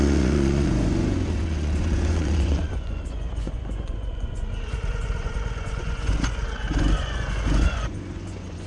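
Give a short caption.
Ural 750 cc boxer-twin sidecar motorcycle engine running under load, its revs rising and falling.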